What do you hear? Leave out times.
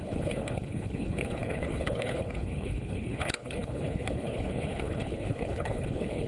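Mountain bike rolling fast down a dirt trail, heard from a camera mounted on the bike: a steady loud rumble of tyre on dirt and wind on the microphone, with short rattles and knocks from the bike over bumps.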